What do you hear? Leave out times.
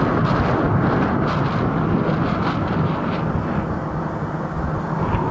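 Electric scooter pulling away from a stop.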